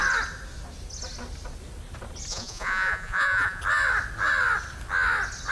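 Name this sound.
crow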